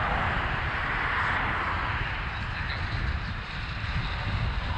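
Wind rushing over the microphone of a road cyclist riding at speed, a steady low buffeting with a hiss of tyres and air on top that is strongest in the first couple of seconds.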